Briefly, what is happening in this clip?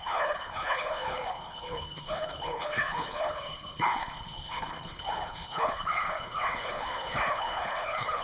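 A pack of beagles baying, many overlapping cries in a continuous chorus: the hounds are in full cry on a rabbit's track.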